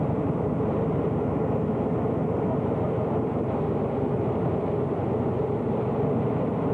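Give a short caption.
Floodwater from an overflowing creek rushing through a village street in a steady, unbroken torrent.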